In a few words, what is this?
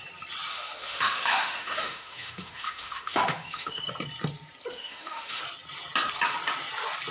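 dishwashing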